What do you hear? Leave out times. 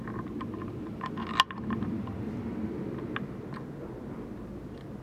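Small clicks and taps from a RAM mount ball base being handled and fitted onto a motorcycle mirror stem.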